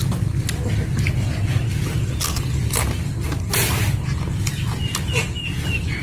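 Mouth sounds of biting and chewing a slab of boiled pork fat: irregular wet clicks and smacks, over a steady low hum.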